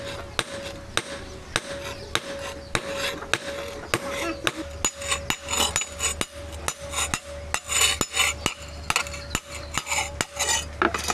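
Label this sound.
hammer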